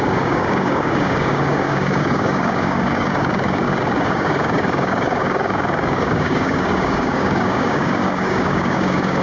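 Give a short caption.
Marine Corps CH-53 heavy-lift helicopter hovering low overhead with a sling load line beneath it, its rotor noise loud and steady.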